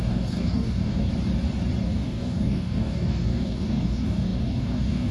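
Sound Transit Sounder commuter train in motion, heard from inside a passenger car: a steady low rumble of wheels on rails and the car running.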